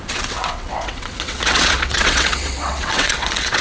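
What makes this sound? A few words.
plastic bag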